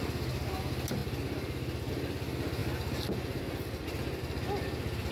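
A small engine running steadily at idle, a low even rumble, with two sharp knocks about a second in and just after three seconds.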